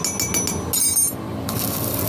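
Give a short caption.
Stick (arc) welding on a steel gear tooth: the electrode arc crackles and sputters steadily, building weld onto a broken tooth.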